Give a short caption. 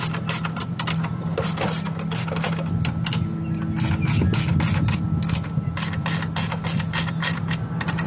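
Hand tools working on a ride-on mower's transaxle mounting.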